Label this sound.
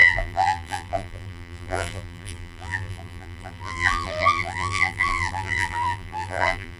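puppy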